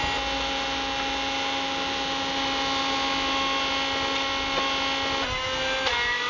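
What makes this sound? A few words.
blender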